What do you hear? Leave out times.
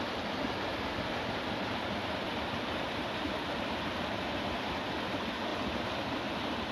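Muddy rainwater runoff rushing through a gully and pouring over a small rocky drop: a steady, loud rush and splash of water.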